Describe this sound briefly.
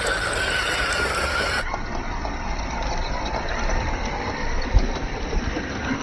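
Small electric motor and gear train of a WPL B36 Ural 6x6 RC truck whining as it drives over dirt and rock, the whine wavering in pitch.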